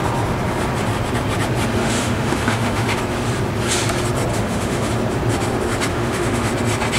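Coloured pencil scratching on drawing paper in quick, repeated shading strokes, faint.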